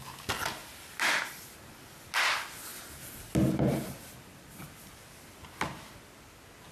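Plastic Blu-ray keep case being handled on a wooden table: a string of sharp clicks and knocks, the loudest a double knock about three and a half seconds in.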